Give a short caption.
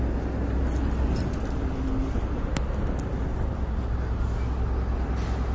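Steady low rumble of road traffic and engines at the kerbside, with a few light clicks and rattles.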